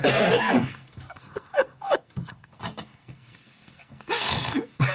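People laughing without words: breathy laughs with short rising and falling whoops in the first two seconds, a quiet pause, then a loud breathy burst of laughter near the end.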